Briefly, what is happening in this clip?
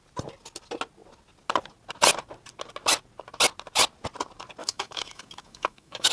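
Irregular clicks, taps and rattles of plastic parts and screws being handled as a Roomba 670's vacuum-motor housing is taken apart by hand with a screwdriver, with a couple of short pauses.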